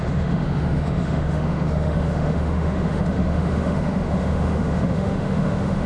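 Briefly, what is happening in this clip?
Running noise from inside a limited express train at speed: a steady rumble of wheels on the rails, with a few faint clicks.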